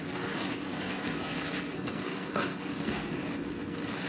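Food sizzling in a frying pan: a steady hiss with a single sharp clink of a utensil about halfway through. The hiss thins out just before the end.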